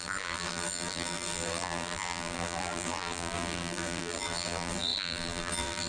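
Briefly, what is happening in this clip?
Small dog eating from a bowl: irregular clicks and clinks of food and teeth against the bowl.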